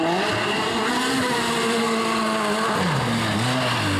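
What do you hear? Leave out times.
Renault Clio rally car's engine at high revs on a gravel stage. Its pitch climbs and falls back several times.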